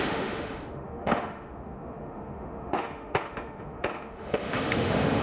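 Scattered sharp clicks and light knocks on concrete just after a Samsung Galaxy Note smartphone has been dropped: the phone and its loose parts being handled. One clear click comes about a second in and a quicker run of small ticks comes in the middle, over a background hiss that fades early and returns near the end.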